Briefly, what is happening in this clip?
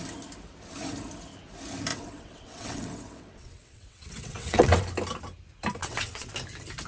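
Sticks crackling and clicking as a small fire burns.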